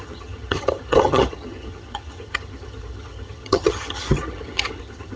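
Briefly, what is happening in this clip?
Light clicks and knocks of hand-handling a clear plastic tube of Byrna kinetic rounds and pulling off its plastic cap.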